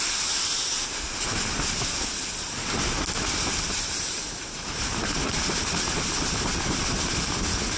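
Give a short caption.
Gloved hand sweeping a heavy layer of fresh snow off an MSR Elixir 3 tent fly.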